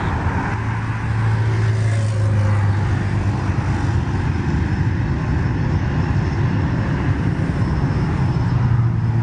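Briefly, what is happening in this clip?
Learjet 35's twin Garrett TFE731 turbofans at takeoff power on the takeoff roll: a loud, steady jet noise that holds without a break as the jet accelerates down the runway.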